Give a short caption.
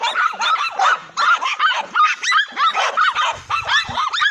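Several dogs barking and yelping frantically over one another in a rapid, unbroken chorus as they attack a tegu lizard.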